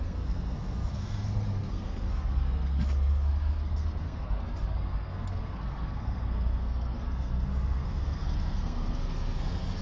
Av. do Brasil, Lisboa, Portugal - Aquilino Ribeiro Machado Garden
These recordings are intended to compare recreational spaces within the city.
3 December 2018, 10:00